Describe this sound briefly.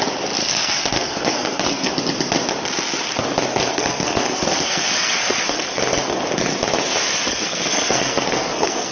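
Fireworks going off in rapid succession: a dense, continuous crackle of many small bangs and pops.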